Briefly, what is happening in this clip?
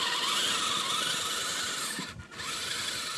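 Losi Micro Rock Crawler's small electric motor and gearbox whining as the RC truck drives through snow, the pitch wavering with speed.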